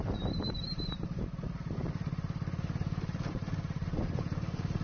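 Motorcycle engine running with a steady pulsing beat, and a brief high whistle about half a second in.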